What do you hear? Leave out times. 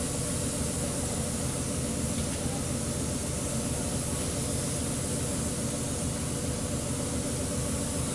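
Gravity-feed paint spray gun on a compressed-air hose, spraying paint onto a car's door panel: a continuous, even hiss of air and atomised paint over a steady low hum.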